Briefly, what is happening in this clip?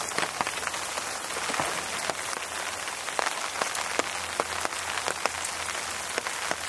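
Steady rainfall, with many individual drops striking close by.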